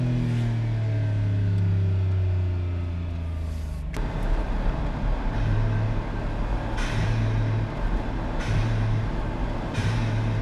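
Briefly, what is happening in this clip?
A kei car's small 660 cc three-cylinder engine pulling hard, its pitch climbing and dropping at each gear change.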